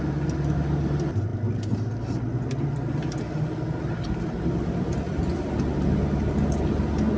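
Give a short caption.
Car engine and road noise heard from inside the cabin while driving, a steady low drone whose pitch steps up and down several times as the car's speed changes.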